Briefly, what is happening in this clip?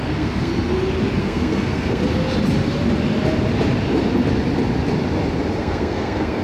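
Berlin U-Bahn train accelerating along the track.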